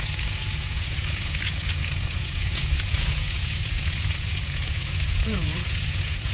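Beef frying in butter in a hot pan, sizzling and spattering steadily over a low rumble.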